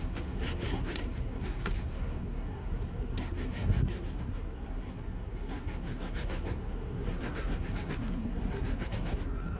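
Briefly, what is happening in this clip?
Sandpaper rubbed by hand in quick back-and-forth strokes over a hard plastic emergency brake handle, sanding down dog-bite gouges.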